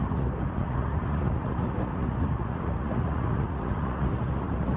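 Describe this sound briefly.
Steady low rumble of road and wind noise from a car driving on an expressway, even throughout with no engine note or other events standing out.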